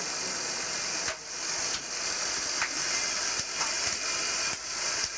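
Steady rushing hiss of snow being thrown by the Rhaetian Railway's electric rotary snow blower 9218, heard from inside its cab, with a few faint ticks scattered through it.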